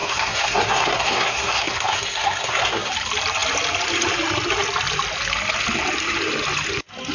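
Water poured from a plastic bucket into the top of a narrow 2-inch bore pipe, pouring and splashing steadily as it spills over the pipe mouth. It cuts off sharply about six and a half seconds in and comes back a little quieter.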